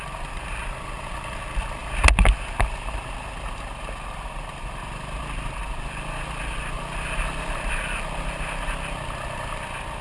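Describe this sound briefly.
Motorcycle engine running steadily on a dirt road ride, its pitch shifting a little with the throttle.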